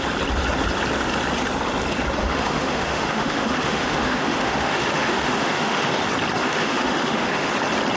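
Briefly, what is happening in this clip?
Shallow mountain stream running over rocks: a steady, gentle rush of water.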